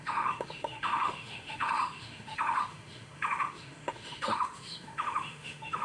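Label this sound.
bird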